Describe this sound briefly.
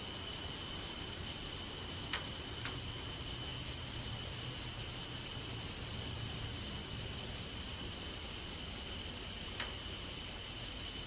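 Crickets chirping in a faint, steady, rapid pulsing trill.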